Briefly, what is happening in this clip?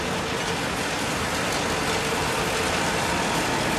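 Victorian Railways T-class diesel-electric locomotives running as they haul a train of heritage carriages, a steady heavy engine drone with several held tones.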